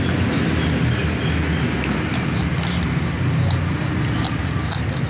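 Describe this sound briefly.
Cat chewing crunchy fried food, a scatter of small irregular crunching clicks, over a steady low rumble.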